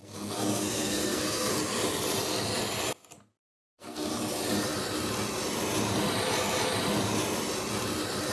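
Close-miked scraping and crumbling of packed sand as hand tools cut grooves along a sand block, heard as two continuous stretches of gritty rasping with a brief silence between them a little over two and a half seconds in.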